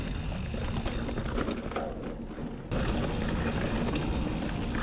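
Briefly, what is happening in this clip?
Wind buffeting the camera microphone, with rumbling tyre and trail noise from a hardtail mountain bike being ridden.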